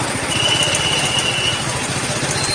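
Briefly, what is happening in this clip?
Heavy vehicle diesel engine idling steadily.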